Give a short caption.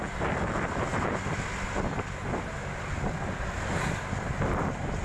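Wind rushing over the microphone at a moving bus's window, over the steady low rumble of the bus on the road.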